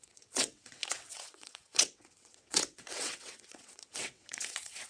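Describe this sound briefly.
Glossy slime being squeezed, stretched and pressed by hand. It gives irregular sticky clicks, pops and crackles.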